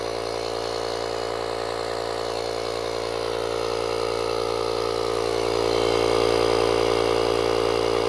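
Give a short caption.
The built-in 12-volt air compressor of a JFEGWO 6000A jump starter running steadily while it inflates a trailer tire, a continuous motor-and-piston drone.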